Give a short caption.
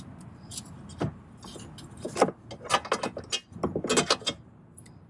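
Irregular metallic clicks and clinks of a hand wrench working a small bolt loose in a car's engine bay.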